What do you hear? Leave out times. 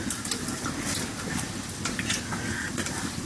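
Light, scattered clicks and clinks of steel bowls and a steel plate being handled and scraped as rice is eaten by hand.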